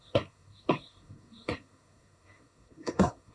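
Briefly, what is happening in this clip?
Stylus tapping and ticking on an iPad screen during handwriting.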